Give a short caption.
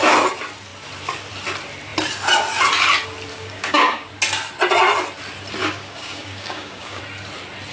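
Metal spatula scraping and knocking against a metal pan as a thick, sticky jujube pickle is stirred, in irregular strokes with sharper clanks now and then.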